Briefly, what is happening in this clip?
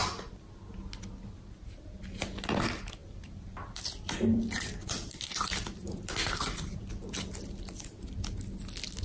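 Slime squished, stirred and squeezed by hand in a bowl: wet clicks, crackles and pops with soft squelching between, a few pops much sharper than the rest.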